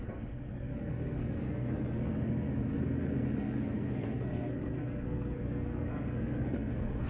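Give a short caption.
Inside a Mercedes-Benz Citaro bus under way: its OM457LA six-cylinder diesel engine running.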